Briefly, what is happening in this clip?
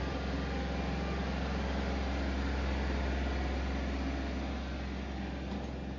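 The three-cylinder diesel engine of a John Deere 3032E compact tractor running steadily.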